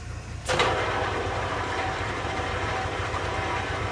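Carroll-Jamieson 16-inch by 60-inch engine lathe starting up and running: the spindle and headstock gearing come in suddenly about a second in and run at a steady speed with a gear noise of several steady tones.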